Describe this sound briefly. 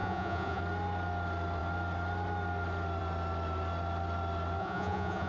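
Oliver 77 tractor's six-cylinder engine running steadily under load while pulling a plow, with a high whine over the engine note.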